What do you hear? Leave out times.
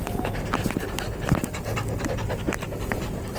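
Beagle puppy panting hard while tugging at a sandal, with irregular sharp knocks and scuffs of the sandal being pulled and shaken.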